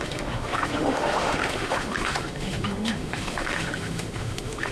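Shallow muddy water splashing and sloshing in irregular small splashes as stranded catfish thrash at the surface and people wade through it.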